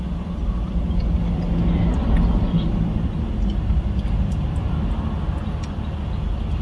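Steady low rumble inside a car's cabin with a faint hum, and a few faint soft clicks of someone chewing.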